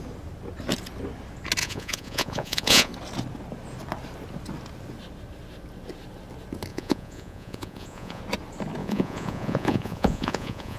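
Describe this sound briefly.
Husky Liners WeatherBeater molded floor liner being shifted and pressed into place in a pickup's rear footwell by hand: scattered scrapes, rubs and light knocks.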